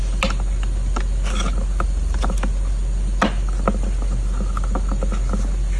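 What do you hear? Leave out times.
Clear acrylic parts of a wire-weaving jig clicking and knocking against each other as they are handled and pressed into place by hand: three sharp clicks.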